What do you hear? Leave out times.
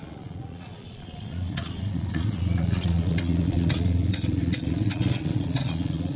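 Hot oil sizzling on a large flat iron griddle while a metal spatula scrapes and stirs chopped beef tripe, with repeated clicks and scrapes of the blade on the iron.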